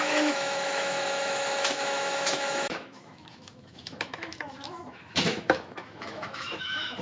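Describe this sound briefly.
Benchtop hollow-chisel mortiser running with a steady motor hum as its square chisel plunges repeatedly into pine, cutting a row of mortises.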